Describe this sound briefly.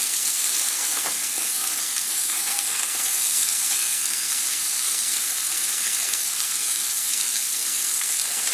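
Ground beef and onions sizzling steadily as they fry in olive oil in an enamel pot, with a few brief knocks.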